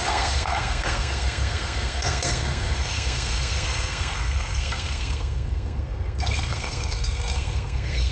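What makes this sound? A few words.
sizzling food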